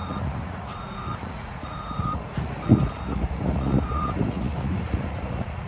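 JCB 419S wheel loader's reversing alarm beeping about once a second, stopping a little past four seconds in, over a low engine rumble. A single thump about three seconds in is the loudest moment.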